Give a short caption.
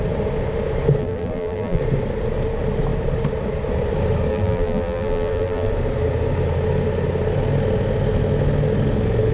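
KTM 890 Adventure R's parallel-twin engine running as the motorcycle rides along, with steady road noise; the engine note rises and falls a few times with the throttle.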